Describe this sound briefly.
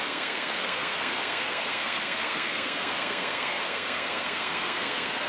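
Steady rushing of running creek water in rainforest, even and unbroken.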